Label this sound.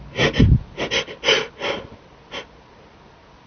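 breathing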